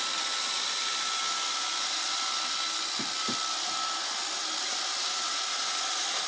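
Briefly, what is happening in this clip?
iRobot Roomba 530 robot vacuum running across a hard wooden floor.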